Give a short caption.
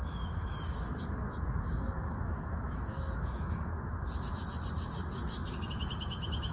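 Summer insects calling: a steady high-pitched trill throughout.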